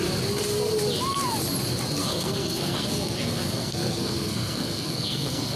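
Insects droning steadily at a high pitch, the drone dipping briefly every second or so, with a short faint chirp about a second in.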